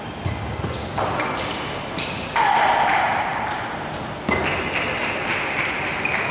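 Table tennis ball clicking off rubber paddles and bouncing on the table during rallies, in a large hall. A sudden louder burst of noise comes about two seconds in.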